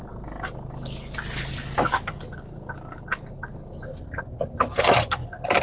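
Inside a car cabin as the car moves off: a faint low engine hum with scattered small clicks and rattles, and two louder sharp knocks about four and a half and five and a half seconds in.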